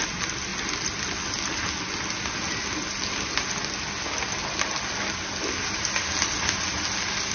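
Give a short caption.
Sliced red onions sizzling in hot oil in a non-stick frying pan, with a wooden spatula stirring and now and then clicking against the pan.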